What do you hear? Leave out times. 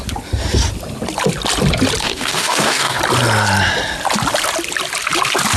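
Hooked goldband snapper thrashing at the surface, with irregular splashes of water.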